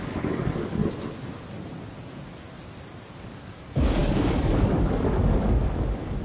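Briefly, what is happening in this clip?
Thunderstorm.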